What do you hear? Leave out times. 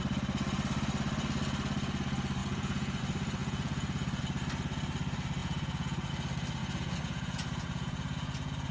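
Woodland Mills portable sawmill's small gas engine idling steadily while the saw head is not cutting. A couple of brief knocks from the timber being handled.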